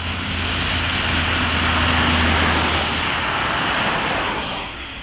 Sound effects > Vehicles
Car00060103CarMultiplePassing
rainy, field-recording, car, vehicle, automobile, drive